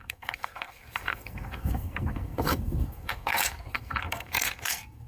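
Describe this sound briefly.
Suppressed shots from an AR-type firearm fitted with a homemade Form 1 suppressor.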